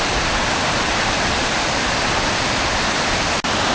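River Bran's rapids and falls in a rocky gorge: a steady rush of white water, broken by a momentary dropout near the end.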